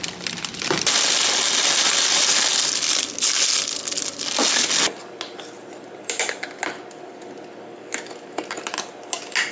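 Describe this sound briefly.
Food packaging crinkling and rustling as it is handled: a plastic bag of noodles, a plastic deli container and a large bag of frozen dumplings.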